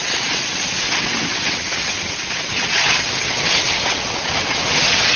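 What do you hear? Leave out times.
Loud steady hiss and scrape of sliding over packed snow.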